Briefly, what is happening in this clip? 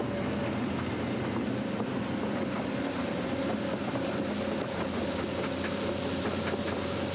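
Case CX210 tracked excavator travelling: its diesel engine runs steadily while the steel crawler tracks clank and clatter throughout.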